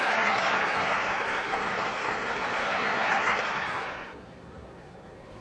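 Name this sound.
applause, tennis ball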